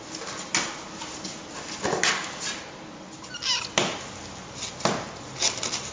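Kittens under eight weeks old playing on a cardboard box and hardwood floor: irregular scrabbling, claw scratches and light thumps, with a short high kitten mew about three and a half seconds in.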